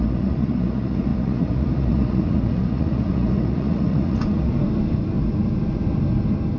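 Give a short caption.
Cabin noise of a Boeing 737-800 taxiing after landing: a steady, loud rumble from the CFM56-7B engines at idle and the airframe.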